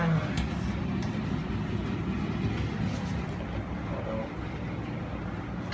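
A steady low background rumble outdoors, with no clear single event; the air conditioner's condenser unit is not yet running.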